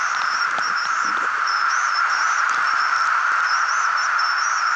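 Home-built direct-conversion receiver of Polyakov's design, tuned to the 40 m amateur band, putting out steady band noise as a hiss between transmissions. Faint, broken high-pitched beeps and a few light clicks come through the hiss.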